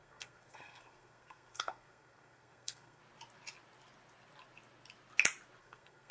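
Gum chewing close to the microphone: scattered small wet clicks and smacks, with a louder snap about one and a half seconds in and two more near the end.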